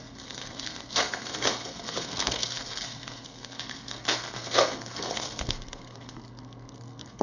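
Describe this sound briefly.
Foil trading-card pack wrappers crinkling as packs are handled and opened, with cards riffled and tapped on the table: a busy run of sharp crackles and clicks.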